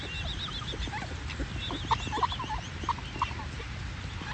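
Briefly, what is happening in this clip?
Mallard ducks and mute swans with a cygnet feeding at close range: soft, quick strings of short high calls come and go, mixed with brief clicks of bills pecking, over a steady low rumble.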